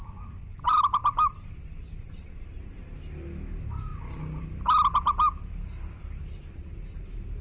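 Zebra dove (perkutut) singing: two loud phrases of about five quick staccato cooing notes, roughly four seconds apart. Between them come three fainter, short curving coos.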